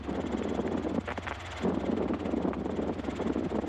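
Robinson R22 helicopter in cruise, heard inside the cockpit: the rotor and piston engine make a steady low drone under a loud, uneven rushing noise.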